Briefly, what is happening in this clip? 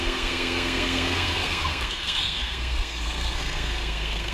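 Racing kart engine running hard, its pitch rising and falling as the driver accelerates and backs off through the corners, heard onboard with heavy low rumble from vibration on the camera.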